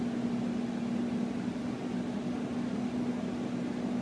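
Simple Living Products 5.8-quart air fryer running, its fan giving a steady hum with one clear, even tone.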